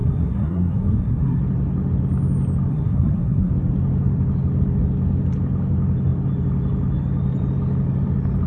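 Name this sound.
machine hum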